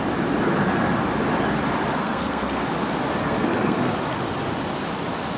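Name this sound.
insect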